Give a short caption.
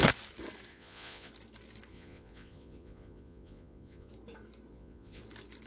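Plastic wrapping crinkling and rustling against cardboard as a pan is pulled out of its packaging, with a few sharp clicks.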